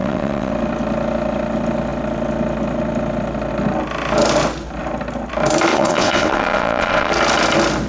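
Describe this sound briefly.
A small electric motor, running on supercapacitor power, belt-drives the large pulley of a three-phase motor used as an alternator, whirring steadily with a hum.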